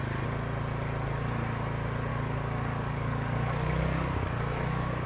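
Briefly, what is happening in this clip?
Kohler small gasoline engine on a pressure washer running steadily at mid speed.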